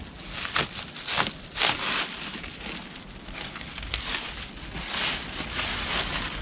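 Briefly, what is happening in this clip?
Parcel packaging being opened and handled by hand: an irregular run of rustling, crinkling and tearing.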